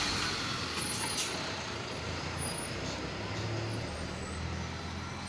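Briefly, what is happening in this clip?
City buses driving past in street traffic, their diesel engines running.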